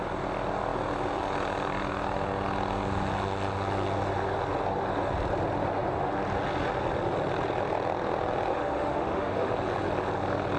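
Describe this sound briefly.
MD 500-series turbine helicopter hovering close by: a loud, steady beat of main and tail rotors over the turbine whine.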